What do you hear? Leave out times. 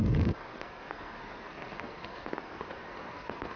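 Thunderstorm.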